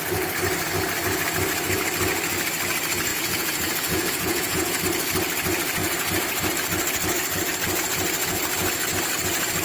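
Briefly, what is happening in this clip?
Double production line for aerosol can bottoms running at speed (400 ends a minute per line).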